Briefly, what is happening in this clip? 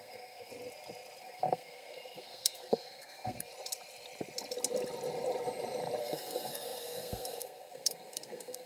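Scuba diver breathing through a regulator underwater.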